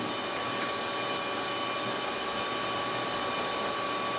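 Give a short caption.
A steady mechanical hum with a constant high whine runs throughout.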